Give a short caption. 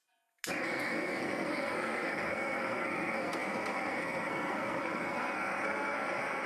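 Gas torch burner running steadily with its flame under a steel pan of liquid.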